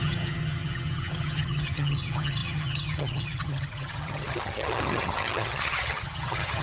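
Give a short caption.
Kayak paddling on a river: water trickling and splashing off the paddle blades.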